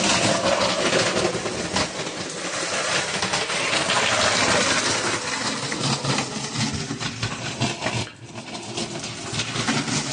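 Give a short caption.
A Lego Power Functions train motor, converted to run on the 9 V powered rails and fitted with metal wheels, whirring as the train runs along the track. The sound swells and fades several times.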